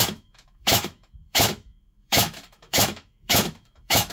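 Cyma Platinum SR25 airsoft electric rifle firing single shots of 0.40 g BBs through a chronograph, seven sharp shots about 0.7 s apart. The rifle is still stock, a baseline test that reads about 280 fps, about 1.53 joules.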